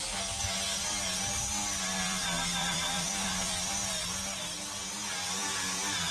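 Cordless grinder running against a steel trailer frame, grinding down old welds and rust: a steady whine whose pitch wavers as the tool bites into the metal. The grinding hiss drops away near the end.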